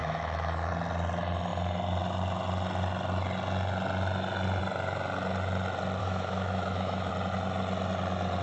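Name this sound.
tractor engine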